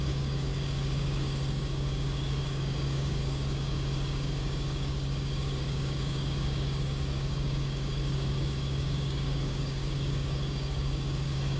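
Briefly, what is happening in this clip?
Helicopter in flight: a loud, steady drone with a strong low hum and a few faint high tones above it, unchanging throughout.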